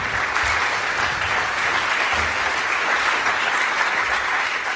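Audience applauding: steady clapping from a seated crowd, easing slightly near the end.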